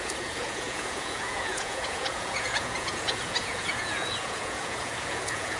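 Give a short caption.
Birds calling.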